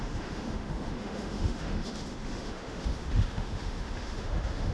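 Wind buffeting a GoPro's microphone during a mountain-bike ride, over a steady rushing noise. Low thumps from bumps come now and then, the heaviest near the end.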